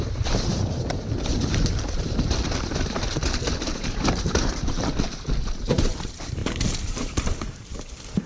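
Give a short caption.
Mountain bike descending a rough, muddy trail at speed: a constant loud rush of wind on the microphone, with the tyres churning through slick mud and many short rattles and knocks from the bike over the ruts.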